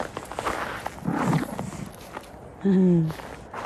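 Footsteps crunching on packed snow in a quick uneven patter. A brief low voice sound comes about three seconds in.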